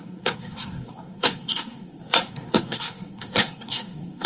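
Fingers handling a taped-shut metal watercolour tin: about six sharp, separate clicks and taps, spaced roughly a second apart.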